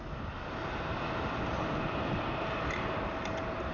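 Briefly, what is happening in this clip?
Train running noise.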